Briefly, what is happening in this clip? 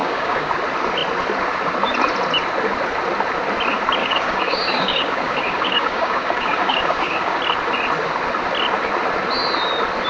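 Mountain stream flowing steadily.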